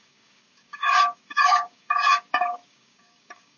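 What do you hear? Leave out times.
A metal utensil scraping and knocking against a skillet, each stroke leaving a short metallic ring.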